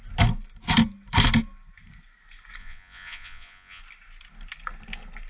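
Airsoft rifle firing three short bursts about half a second apart in the first two seconds, each a quick mechanical clatter; then faint scattered clicks.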